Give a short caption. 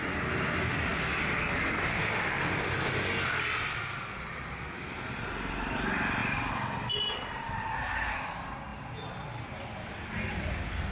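Street traffic.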